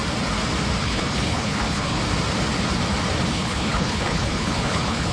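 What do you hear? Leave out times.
Loud steady roar inside an Airbus A321's cabin, rushing air together with engine noise, the sign of a blast hole torn in the fuselage after an onboard explosion.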